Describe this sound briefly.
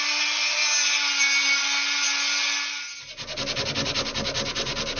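Hand file scraping on cast-metal slicer parts held in a bench vise, first in continuous filing.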